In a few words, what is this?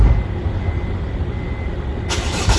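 outdoor ambience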